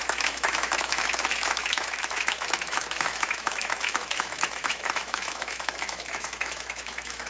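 Audience applauding, many hands clapping together, slowly thinning and dying down near the end.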